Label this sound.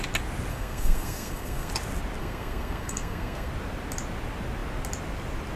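computer keyboard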